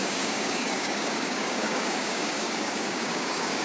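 Steady rushing noise of the Kali Sindh river in flood, fast turbulent floodwater churning.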